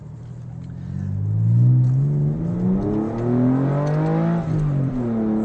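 Porsche 911 flat-six engine heard from inside the cabin, accelerating with the revs climbing steadily for about three seconds, then the revs drop near the end.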